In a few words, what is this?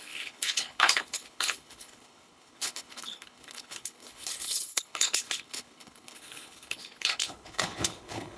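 hand saw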